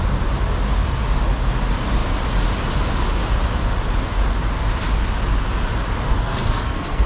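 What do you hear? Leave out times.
Steady road traffic noise.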